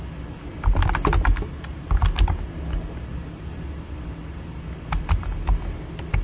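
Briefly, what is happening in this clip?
Typing on a computer keyboard: short runs of keystroke clicks with brief pauses between them.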